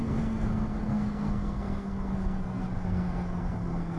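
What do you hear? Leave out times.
Suzuki GSX-S750's inline-four engine with an SC-Project aftermarket silencer, heard from the moving bike: a steady engine note that slowly falls in pitch.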